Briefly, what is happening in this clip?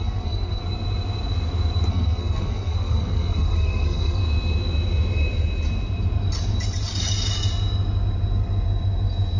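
A pair of WDP4D diesel-electric locomotives running light, their EMD two-stroke V16 engines giving a steady low rumble.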